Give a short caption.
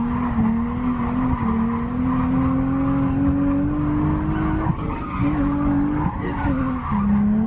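A drift car's engine revving hard in a parking lot.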